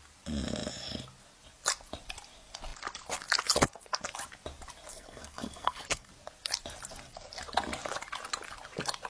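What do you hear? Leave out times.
Bully-breed dog eating soft fruit fed from a fork: wet chewing and lip-smacking in irregular clicks and smacks.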